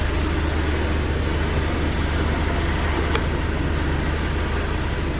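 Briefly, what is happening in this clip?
2009 Toyota Vios four-cylinder engine idling steadily, a low even hum heard from inside the stationary car's cabin.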